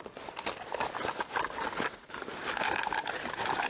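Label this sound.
pouring water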